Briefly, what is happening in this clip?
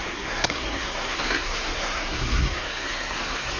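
Steady rushing noise of flowing river water.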